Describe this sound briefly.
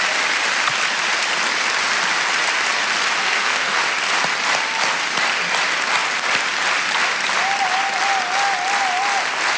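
Large theatre audience giving a long standing ovation: dense, steady clapping that holds at an even level throughout.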